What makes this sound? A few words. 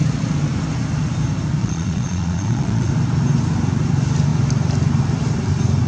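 background noise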